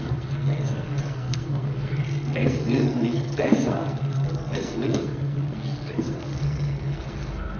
Altstadt-Nord, Köln, Deutschland - Cologne, Museum Ludwig, machines by Andreas Fischer
Inside the museum in the basement area - during an exhibition of sound machines by artist Andreas Fischer. Here a machine on a long pole, with a rifle, a speaker horn, and a mechanism that moves the bowls of a mala. In the backgound the sound of other machines and visitors.
soundmap nrw - social ambiences, topographic field recordings and art places
Cologne, Germany, 26 December 2012, ~14:00